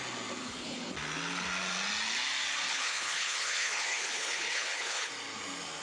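Off-road SUV engine revving hard under load as it climbs a steep dirt bank with its tyres spinning and flinging dirt. The engine note dips and then rises about half a second in, over a loud, steady rushing hiss.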